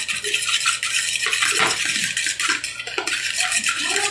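Fork rapidly beating eggs in a plastic bowl: a quick, continuous run of scraping clicks with a couple of brief pauses.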